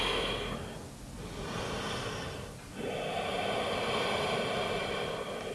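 A woman's slow, deep breathing, heard close on a body-worn wireless microphone: a quieter breath from about a second in, then a long, louder breath of about three seconds that fades just before the end.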